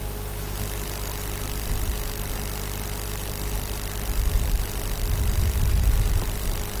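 Steady electrical mains hum from a live microphone and sound system, with a low rumble underneath that swells about three and a half to five and a half seconds in.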